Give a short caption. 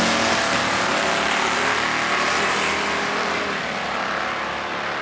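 Mazda RX2's swapped Gen V L83 5.3-litre V8 launching hard off the drag-strip start line.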